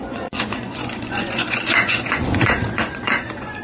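Metal wire whisk clinking and scraping against the sides of a bowl while stirring cocoa powder into thick brownie batter, with irregular taps that grow louder and sharper in the second half.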